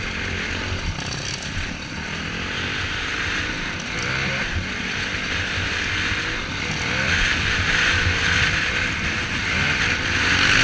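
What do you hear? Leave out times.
Off-road motorcycle engine heard from the bike the camera is mounted on, rising and falling with the throttle while riding a dirt trail, with wind noise on the microphone.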